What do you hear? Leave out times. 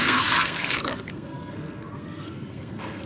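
Crumbled dry concrete grit dropped by hand into shallow water in a plastic tub, grit showering and splashing into the water. It comes in two long pours.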